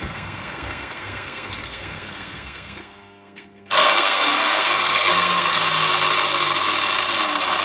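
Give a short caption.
Lionel toy coal elevator's electric motor whirring loudly as it drives the bucket conveyor, its pitch wavering.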